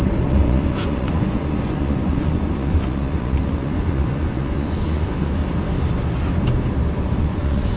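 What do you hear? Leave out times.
Steady low rumble of a car heard from inside the cabin as it drives slowly over a rough road, with a few faint ticks and knocks.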